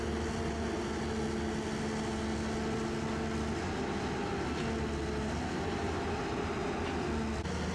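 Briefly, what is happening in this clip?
Heavy excavator diesel engines running steadily under hydraulic load, the engine note shifting in pitch several times.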